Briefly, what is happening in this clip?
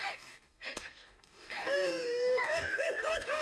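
Several young women laughing in quick repeated bursts of high-pitched 'ha-ha' syllables.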